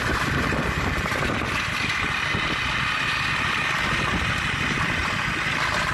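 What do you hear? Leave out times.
Wind buffeting the microphone on a moving motorbike, with the bike's engine running underneath and uneven gusts and jolts from the dirt road.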